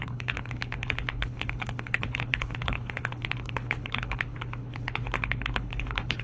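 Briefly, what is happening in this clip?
Continuous fast typing on an OwLab Jelly Epoch 75% custom mechanical keyboard with lubed C3 Equalz Tangerine linear switches, a polycarbonate plate and PBT keycaps: a dense stream of key clacks.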